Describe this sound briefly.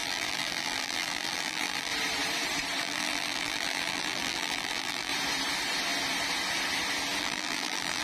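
Log band sawmill running steadily, its blade spinning as a large red meranti log is fed toward it on the rail carriage.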